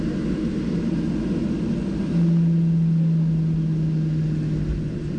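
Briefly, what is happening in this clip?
Cabin noise of a Boeing 737-700 taxiing, heard from a seat over the wing: a steady rumble of its CFM56-7B engines at low taxi power.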